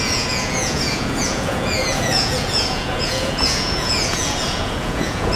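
Many short, falling chirps from small birds, several a second, over a loud, steady background noise.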